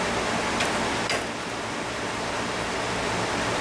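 Steady rushing of a shop fan, with two short clicks about a second in from hand work on the moped's front wheel hub.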